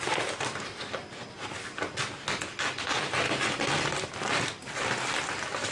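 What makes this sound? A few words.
plastic wrap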